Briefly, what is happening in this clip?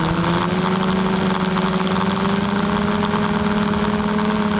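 The RC aircraft's motor and propeller droning steadily, heard from the onboard camera with wind rush.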